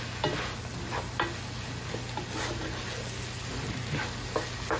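Wooden spoon stirring pork liver, garlic and chopped vegetables sautéing in a metal roaster pot: a few sharp clicks of the spoon against the pot over a faint steady sizzle.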